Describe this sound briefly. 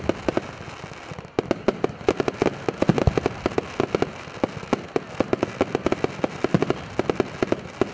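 Aerial fireworks display at full intensity: a dense, almost unbroken barrage of shell bursts and crackling.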